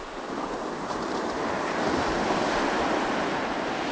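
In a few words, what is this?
sea waves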